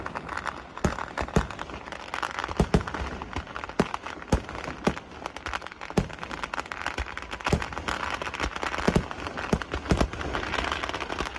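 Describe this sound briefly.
Kerala temple-festival fireworks (vedikettu) going off in an unbroken barrage.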